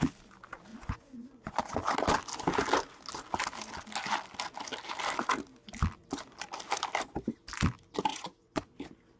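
Clear plastic shrink-wrap crinkling and tearing as it is pulled off a cardboard box of hockey card packs, then foil card packs rustling as they are lifted out of the box. A couple of knocks come in the second half.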